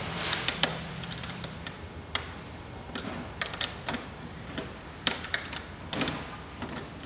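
Irregular sharp metal clicks and taps from a 13 mm wrench working the rooftop tent's mounting-bracket bolts on the roof rack as they are tightened.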